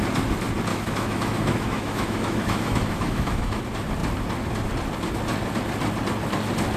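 A Fordson tractor engine runs steadily while the pickup baler it tows works, adding a fast, even mechanical clatter.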